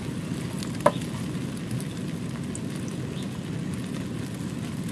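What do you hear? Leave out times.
Beaten eggs stirred with a metal spoon in a plastic bowl, with scattered clicks of the spoon against the bowl.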